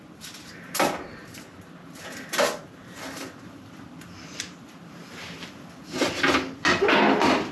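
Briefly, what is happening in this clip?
Kitchen clatter as a baking tray of garlic bread and a spatula are handled on the counter.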